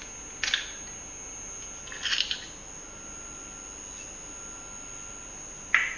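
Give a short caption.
A few light taps and clicks as a hen's egg is cracked against a stainless steel bowl and dropped in.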